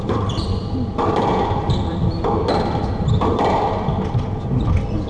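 Squash rally: the ball is struck by rackets and smacks off the court walls in sharp, irregular knocks, about eight of them. Shoes squeak briefly on the wooden floor as the players move.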